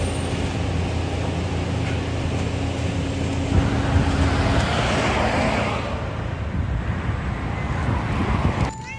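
Steady traffic and vehicle noise, then near the end a calico stray cat meowing a few times over a light tune.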